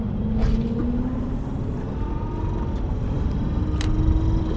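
Steady low rumble of wind and choppy water around an open boat, with a faint motor hum whose pitch drifts slowly upward and a couple of faint clicks.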